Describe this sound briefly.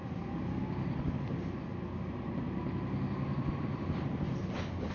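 Cummins ISL9 diesel engine of a 2011 NABI 40-SFW transit bus heard from on board, accelerating.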